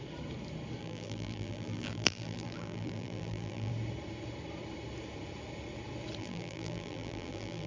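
Steady room noise with a low hum, broken by one sharp click a little under two and a half seconds in.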